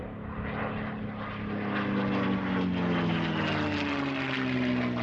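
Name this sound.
propeller aircraft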